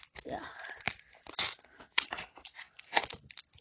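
Foil Pokémon booster-pack wrapper being torn open and crinkled by hand: irregular crackling and tearing throughout.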